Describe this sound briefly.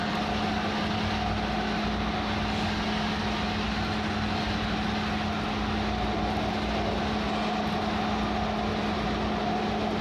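DART light-rail train running steadily at speed, heard from inside the passenger car: a continuous rumble of wheels on rail with a steady hum.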